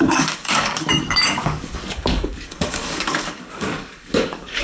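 Clattering and knocking of metal kitchen debris being disturbed, with one object ringing briefly about a second in and a sharper knock about halfway.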